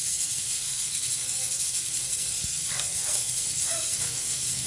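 Steady hissing noise throughout, with a single faint knock about two and a half seconds in.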